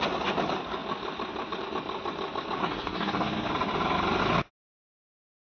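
Swaraj 744 FE tractor's three-cylinder diesel engine running under load as it pulls a loaded trolley, growing slightly louder, then the sound cuts off abruptly a little over a second before the end.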